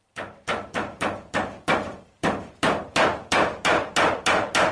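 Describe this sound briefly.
Hammer driving a nail into a timber roof batten.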